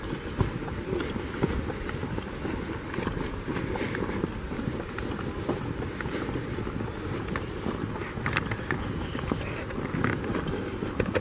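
Footsteps walking along a wet asphalt road, a steady run of soft scuffing steps.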